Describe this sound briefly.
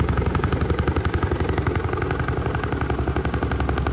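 CH-47 Chinook tandem-rotor helicopter hovering close overhead with an underslung load, its rotors giving a loud, steady, rapid chop over a low engine drone.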